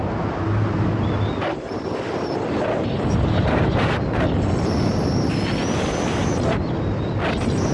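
Speedboat running fast: a steady engine drone mixed with rushing water, and wind gusting on the microphone now and then.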